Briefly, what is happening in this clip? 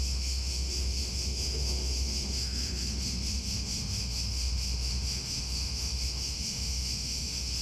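A chorus of cicadas gives a continuous, high-pitched buzz with a fast, fine pulse.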